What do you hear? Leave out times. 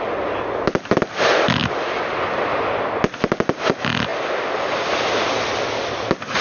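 Kimbolton Fireworks 'Sovereign' compound cake firing: rapid volleys of sharp bangs as its tubes launch shots and they burst, over a haze of crackling and hiss.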